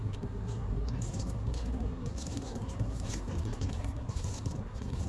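Wooden spatula stirring and tossing sauce-coated fettuccine in a frying pan: irregular wet squishing with many small sticky clicks and crackles.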